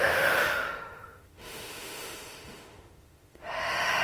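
A woman breathing audibly through the mouth while exercising: a strong exhale, a softer inhale, then another exhale starting near the end, in time with the Pilates arm movements.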